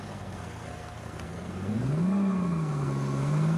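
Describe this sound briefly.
Pagani Huayra BC's twin-turbo V12 running at low revs as the car drives along.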